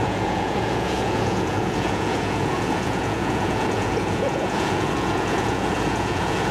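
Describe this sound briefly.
Loud, steady rumbling noise.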